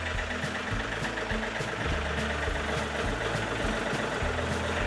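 John Deere compact tractor's Yanmar diesel engine idling steadily, warming up after a cold start from winter storage, with a regular tick about twice a second.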